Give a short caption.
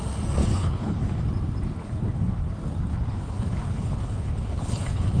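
Road traffic passing.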